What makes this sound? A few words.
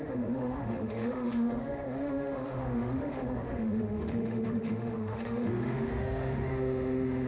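RC boat motor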